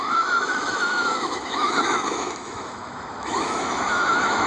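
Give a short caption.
Electric motor of a Traxxas Rustler RC truck whining and rising and falling in pitch again and again as the throttle is worked, with its tyres crunching and scattering on loose gravel and dirt.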